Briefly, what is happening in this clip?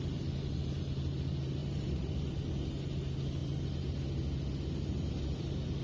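Helicopter engine and rotor noise heard from inside the cabin: a loud, steady drone with a constant low hum that does not change.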